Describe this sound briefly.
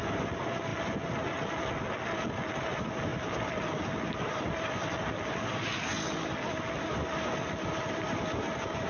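Wind rushing over the microphone of a moving motorcycle, with its engine running steadily underneath and a steady whine.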